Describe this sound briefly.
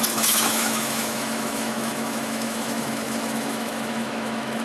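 Metal measuring ladle and small stainless-steel saucepan clinking and knocking as seasonings are measured into the pan, with the pan set down on a gas burner grate. There is a steady low hum underneath and a few short rustling stretches.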